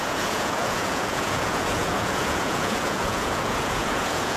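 Pacific surf washing against a rocky shore: a steady rush of breaking waves that swells a little midway, with wind buffeting the microphone.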